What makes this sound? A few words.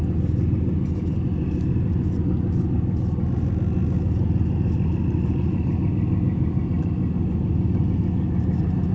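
ferry engine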